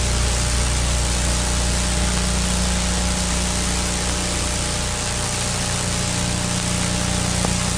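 Steady low electrical hum with a constant hiss over it, unchanging throughout.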